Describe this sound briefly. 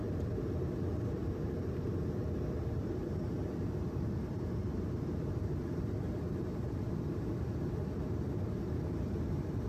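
Steady cabin noise inside a Boeing 757 airliner: an even, deep rush of engine and air noise with no change in level.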